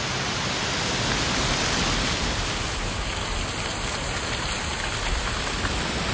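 Wind blowing through autumn trees, with dry leaves rustling in a dense, crackly hiss over a low rumble of wind. It swells slightly about one and a half seconds in.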